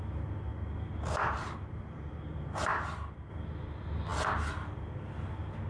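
Kitchen knife chopping eggplant on a plastic cutting board: three sharp chops about a second and a half apart.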